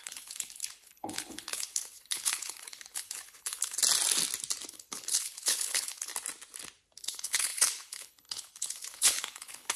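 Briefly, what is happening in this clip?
Clear plastic wrapper crinkling and tearing as it is peeled off a block of soft modelling clay.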